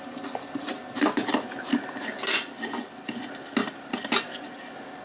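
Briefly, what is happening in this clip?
Small screwdriver driving tiny screws to fasten an LED chip into a metal floodlight housing, with the housing handled on the bench: irregular metallic clicks, clinks and scrapes.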